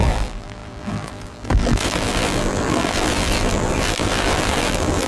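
A heavy thud of wood about one and a half seconds in, then the clatter of wooden sticks being handled, with a few sharp knocks as poles are set into a stick fence.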